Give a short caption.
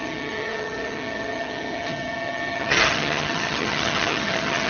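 Fully automatic horizontal hydraulic cardboard baler running: a steady mechanical hum and whine from its hydraulic drive, made of several steady tones that change pitch a few times.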